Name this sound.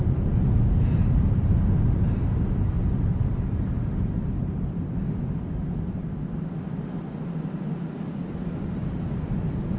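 wind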